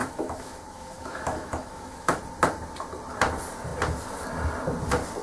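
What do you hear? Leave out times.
Sharp metallic clicks and taps from handling a chrome bath tap head and working at it with a small tool, about a dozen irregular clicks.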